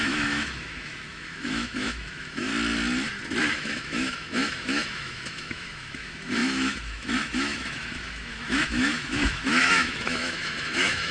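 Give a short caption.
KTM 250 XC two-stroke dirt bike engine, heard from on the bike, revving up and down again and again as the throttle is opened and shut between turns on a rough trail.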